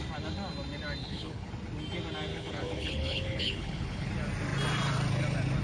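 Steady road and engine rumble heard from inside a moving car, with a louder swell of noise about four and a half seconds in.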